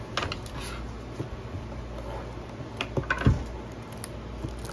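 Light clicks and taps of a cardboard trading-card blaster box being handled by hand, with a dull thump about three seconds in.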